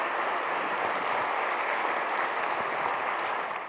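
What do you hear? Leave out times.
Audience applause from a large seated crowd.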